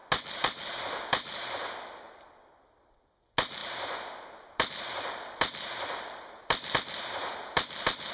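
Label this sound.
gunshots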